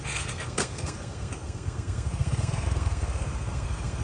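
Street traffic: motorbike and car engines running close by, with a few sharp clicks within the first second.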